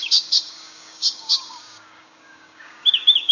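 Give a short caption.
Brown treecreeper calling.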